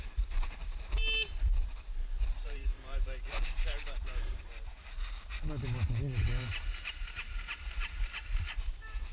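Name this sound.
motorcycle wind noise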